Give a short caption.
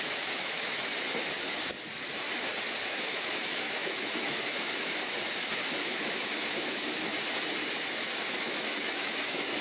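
Heavy tropical downpour, a dense steady hiss of rain on the tracks and platform roof, as a former JR East 205 series electric commuter train rolls in alongside the platform. The rain is the loudest sound throughout.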